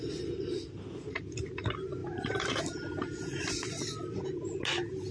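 Light handling noises and scattered small clicks as a string of serial lights is connected to the mains supply, with one sharper click about four and a half seconds in, such as a plug or switch going in.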